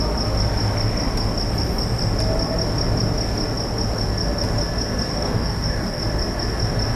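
A cricket chirping continuously: a high, even, rapidly pulsing trill over a low steady hum.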